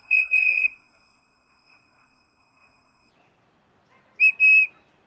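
Caged songbird known in Mexico as a primavera, singing two loud, clear whistled phrases about four seconds apart, each a short note followed by a longer held one.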